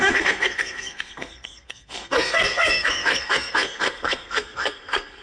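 High-pitched laughter in quick repeated bursts, about five or six a second. It eases off briefly about a second in, then picks up again.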